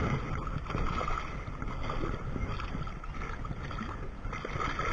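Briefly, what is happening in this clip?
River water splashing and sloshing as a hooked American shad thrashes at the surface while a wading angler plays it in.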